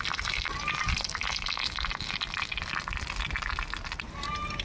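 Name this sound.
frying oil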